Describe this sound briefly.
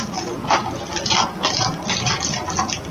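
Hard plastic graded-comic case (CBCS slab) handled in the hands.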